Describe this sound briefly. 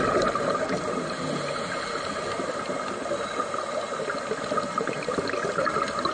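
Scuba divers' regulator bubbles recorded underwater.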